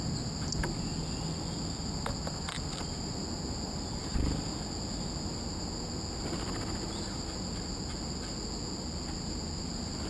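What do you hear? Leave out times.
Steady chorus of singing insects, a continuous shrill drone in two high bands, with a few scattered sharp taps on top.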